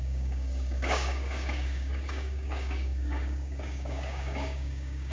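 Irregular footsteps on churned mud and broken branches, starting about a second in, over a steady low drone.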